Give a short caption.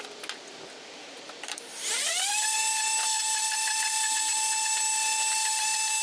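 Electric jigsaw cutting a circle out of a wooden board, its blade buzzing through the wood in two long runs with a brief break between them.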